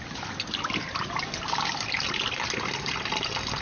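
Whey trickling and dripping from a cloth bundle of freshly washed chhena into a steel bowl of liquid, as the curds are drained of water. The splashing grows heavier about halfway through.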